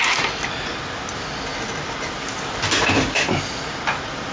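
Hands handling objects on a desk: two short bursts of rustling, scraping handling noise, one at the start and one about three seconds in.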